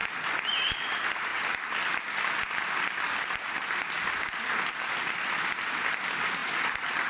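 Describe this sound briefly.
Audience applauding steadily, a dense even clapping.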